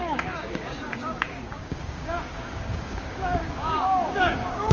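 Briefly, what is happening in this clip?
Footballers' voices shouting and calling to each other on the pitch during play, short unintelligible calls throughout, with a few sharp knocks mixed in.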